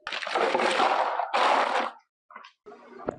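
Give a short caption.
Food containers and a bag of ice being packed into a plastic cooler.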